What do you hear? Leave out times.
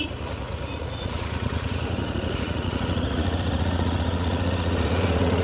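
Yamaha Super Ténéré parallel-twin motorcycle engine running under way, its pitch rising again and again as it accelerates through the gears.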